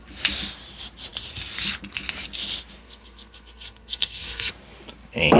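Bore brush on a cleaning rod being scrubbed back and forth through the barrel of a Taurus TX22 .22 pistol: a run of short, uneven scratchy strokes. A louder bump near the end.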